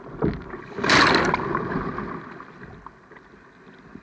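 Sea water splashing against an action camera at the water's surface: a steady rush of water, a small splash about half a second in, then one loud splash about a second in that dies away over the following second.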